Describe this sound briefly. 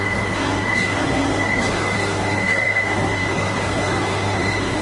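Steady industrial machinery noise from a hot steel bar heating and roller line: a high-pitched whine that sinks slowly and slightly in pitch over a low electrical hum.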